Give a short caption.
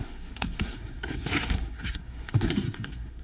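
Wind rumbling on a small action-camera microphone, with irregular scuffs and knocks as the camera and ski gear are handled.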